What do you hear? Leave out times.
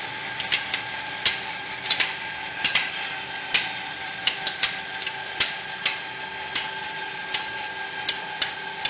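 Tee-bar roll forming machine running steadily.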